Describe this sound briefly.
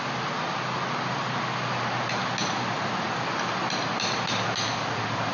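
A hand tool striking metal in sharp metallic clinks.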